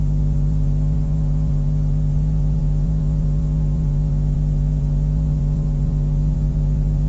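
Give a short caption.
Steady electrical hum with a faint hiss above it, unchanging, with no other sound.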